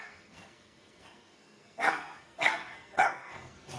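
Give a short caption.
French bulldog barks at a robot vacuum cleaner.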